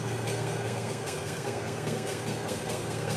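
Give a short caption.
Motorized treadmill running: a steady motor and belt hum with the regular thud of running footsteps on the deck.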